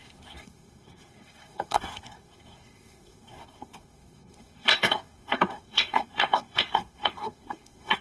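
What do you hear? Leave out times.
Toyota FJ Cruiser lower control arm ball joint worked back and forth by hand, clicking and clacking in several bursts of rapid clicks with pauses between. This is the abnormal noise of a ball joint whose rubber dust boot is torn.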